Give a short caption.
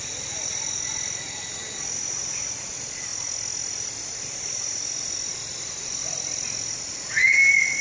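Steady high-pitched insect chorus, pulsing in a slow, even rhythm over a fainter unbroken tone.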